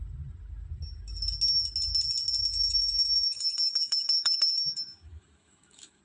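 A stack of bangles on a wrist jingling and clinking together as the arm is moved, with high ringing tones and a rapid rattle of small clicks, plus a few sharp knocks near the middle; it stops about two thirds of the way in. A low rumble of handling noise runs under the first half.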